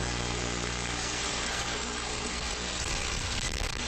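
RC model plane's propeller motor running steadily, picked up by the onboard camera over a constant hiss. The motor note thins briefly a little past three seconds in, then comes back.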